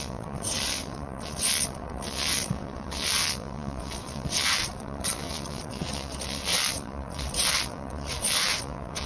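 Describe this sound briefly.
Stiff-bristled push broom sweeping dirt and leaves across block paving, its bristles scraping the bricks.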